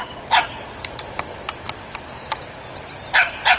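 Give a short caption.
Small dog barking at a skunk in short bursts of two to four sharp barks.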